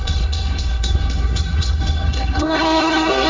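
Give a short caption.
Union Pacific freight locomotive's multi-note air horn sounding two long blasts for a grade crossing.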